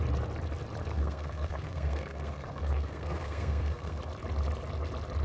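Squid curry in coconut milk bubbling at a simmer in a metal pot, a steady bubbling with an uneven low rumble underneath.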